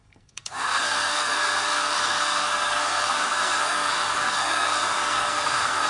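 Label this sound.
heat gun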